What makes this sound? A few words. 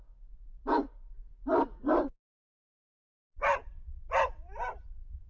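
dog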